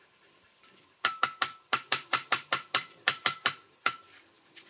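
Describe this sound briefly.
Steel bricklaying trowel scraping and spreading cement mortar on clay bricks.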